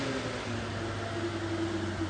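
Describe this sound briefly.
A boat travel lift's engine running steadily as the lift drives across the yard with a boat hanging in its slings.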